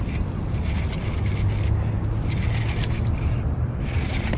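Fishing reel working while a hooked fish is fought in: irregular mechanical clicking and gear noise over a steady low rumble. The fish is taking line against a drag set too light to gain on it.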